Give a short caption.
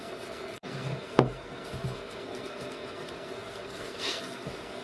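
Gloved hands rubbing paste wax into the wooden base of a leather strop, with light knocks of the wooden block against the bench.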